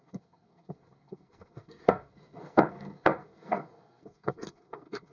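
Glued beech boards being handled on a plywood workbench: a few faint ticks, then about four heavier wooden knocks as the boards are set together. Near the end come lighter sharp clicks of metal bar clamps being fitted.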